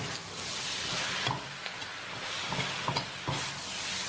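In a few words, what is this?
stir-frying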